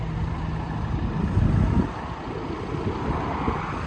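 A vehicle engine running steadily with a low rumble, a faint steady hum in the first second or so and a swell of noise near the end.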